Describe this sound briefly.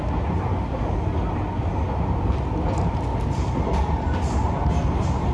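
Interior noise of a Kawasaki C151B MRT train in motion: a steady rumble from the wheels and running gear, a high whine, and scattered light clicks.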